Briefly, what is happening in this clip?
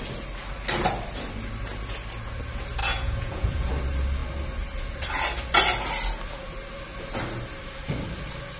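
Dishes and utensils clinking and clattering: scattered knocks and clinks.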